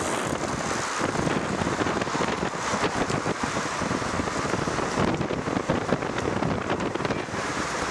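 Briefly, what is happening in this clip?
Wind rushing over the microphone of a camera moving along with the cyclists, a dense, steady, rumbling rush with no letup.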